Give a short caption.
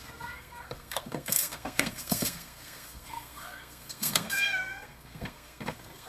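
Handheld stick blender running in raw soap batter, blending it to thicken.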